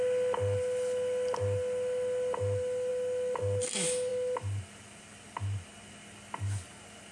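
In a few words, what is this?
time signal radio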